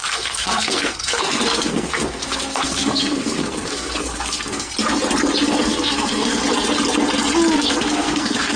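Water pouring from a hose into a shallow inflatable paddling pool, a steady rush of running water with small splashes as a child wades through it. A low steady hum comes in about halfway through.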